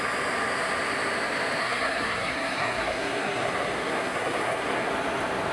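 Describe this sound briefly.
WCAM-2 electric locomotive close by, starting to move its train, its machinery giving off a loud, steady whine made of several held tones over a dense hum.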